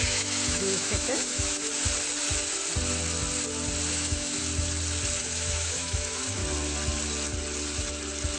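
Blended tomato purée poured into a hot pan of oil and fried minced garlic. It starts sizzling suddenly as it hits the oil and keeps sizzling steadily while it is stirred with a wooden spatula.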